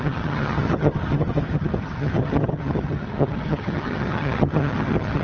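Car driving slowly through town, heard from inside: a steady low rumble of engine and road noise, broken by many short jolts.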